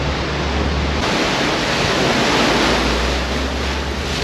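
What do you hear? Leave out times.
Water rushing and spraying along a pilot boat's hull at speed, with wind buffeting the microphone and a steady low diesel-engine drone underneath.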